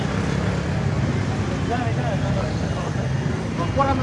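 Steady street traffic noise from idling and passing vehicle engines, with indistinct voices of people talking.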